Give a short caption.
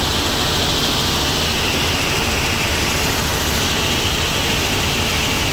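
Cabin noise of a Robinson R44 helicopter in steady flight: the piston engine and rotor make an unbroken low drone under a constant rushing noise, heard from inside the cabin.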